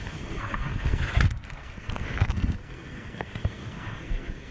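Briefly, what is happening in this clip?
Seawater sloshing and splashing close around a GoPro held at water level in breaking surf whitewater.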